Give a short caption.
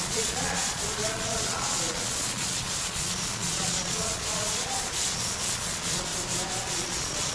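Body filler (Bondo) on a car's rear quarter panel being hand-sanded with a sanding block.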